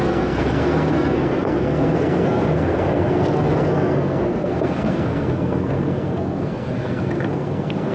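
An SUV's engine running at low speed as it crawls over a rocky trail, a steady low drone with the noise of tyres on stones. There are a couple of sharp clicks near the middle.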